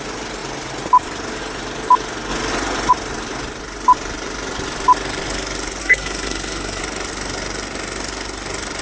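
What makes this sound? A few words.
film projector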